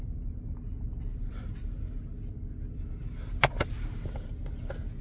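Steady low hum inside a pickup truck's cab, with one sharp click a little past halfway and a few faint ticks as plastic discs are handled.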